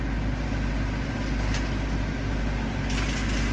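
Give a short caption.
A loud, steady low mechanical hum, with short clicks and rustles of cardboard as a die grinder is handled and packed into its box.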